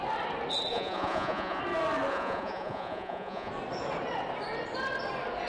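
Basketball being dribbled on a hardwood gym floor, with voices from players and the crowd and a few short, high squeaks.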